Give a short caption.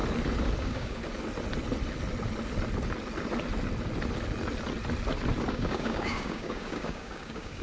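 Wind buffeting the microphone during a fast mountain-bike descent, mixed with tyres rolling on a dusty dirt trail. Occasional sharp knocks come from the bike going over bumps.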